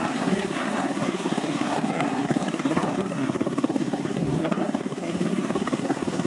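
UH-60 Black Hawk helicopter hovering low, its main rotor beating in a rapid, even pulse over the steady run of its turbines.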